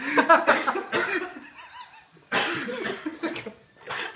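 Laughter with bits of talk, breaking off briefly about halfway through.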